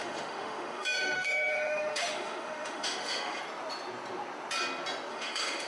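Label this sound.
temple bell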